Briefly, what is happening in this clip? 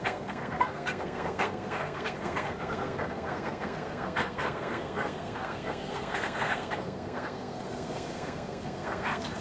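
Inside a bus cabin, with many irregular rattles and clicks over the bus's engine running.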